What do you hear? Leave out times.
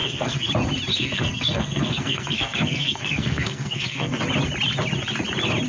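A large brood of Khaki Campbell ducklings peeping continuously, many high calls overlapping into a dense chorus.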